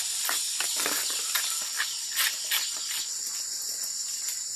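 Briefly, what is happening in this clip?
Insects chirring steadily in a high, even band.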